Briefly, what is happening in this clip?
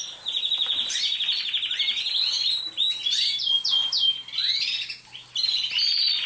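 Many caged canaries singing at once, a dense, unbroken run of fast rolling trills and chirps.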